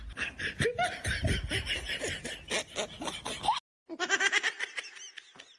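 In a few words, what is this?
laughter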